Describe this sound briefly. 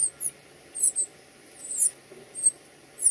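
Northern cardinal nestlings begging.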